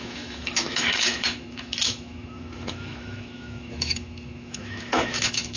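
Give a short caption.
Loose metal clutch parts and tools clinking and tapping in a few short bursts while a Brunswick A2 pinsetter's turret clutch is taken apart.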